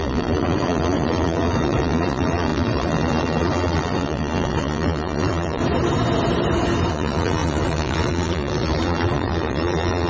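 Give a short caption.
Helicopter engine and rotor noise heard from inside the cabin at the open door, steady and unbroken, as the crew winches people up from the flood.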